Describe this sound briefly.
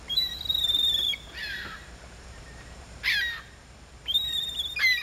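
Gulls calling, a string of cries with several long held notes.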